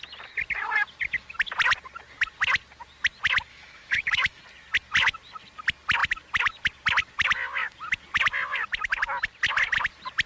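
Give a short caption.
Quail calling over and over in quick clusters of short, sharp notes, with a few brief pauses: a batair call recording of the kind played to lure quail.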